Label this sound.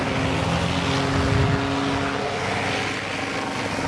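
helicopter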